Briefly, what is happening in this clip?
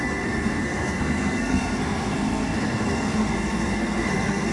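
Airliner turbofan engine turned slowly on its starter during a freshwater engine wash.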